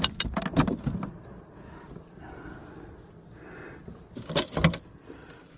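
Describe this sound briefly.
Close handling noise as a landed bass is unhooked in a landing net.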